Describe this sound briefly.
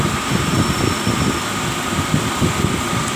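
Steady fan-like machine hum with a faint constant whine, under irregular low rumbling and thumps.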